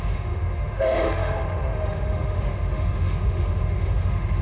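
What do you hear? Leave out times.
Diesel locomotive air horn of a CSX SD70AC sounding a series of blasts for a grade crossing.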